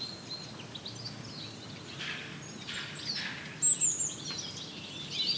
Court-St.-Étienne, Belgique - Redwing colony
A lot of city noises (cars, trains, planes, chainsaws, walkers) and behind the hurly-burly, a colony of Redwing, migratory birds, making a stop into this small pines forest.